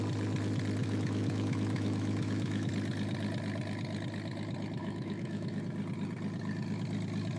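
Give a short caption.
A 1946 Oliver 70 tractor engine idling steadily through twin straight chrome exhaust stacks fed by a split exhaust manifold.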